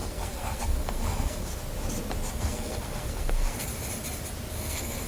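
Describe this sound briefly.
Colored pencil scratching over hot-pressed watercolor paper in short sketching strokes.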